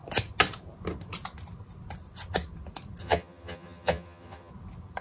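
Small piece of cardstock being curled around a plastic tool: irregular light clicks, crackles and scrapes as the card bends and rubs against the tool's edge, with a sharper tick just at the start and another a little past three and a half seconds in.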